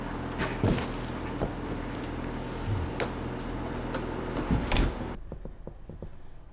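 A front door opening, with several sharp knocks and thuds over a steady low hum. Near the end the hum cuts off suddenly and a run of quick, soft knocks like footsteps follows.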